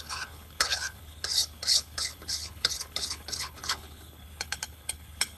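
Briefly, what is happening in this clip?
A metal utensil scraping and scratching the inside of a metal wok in quick, irregular strokes.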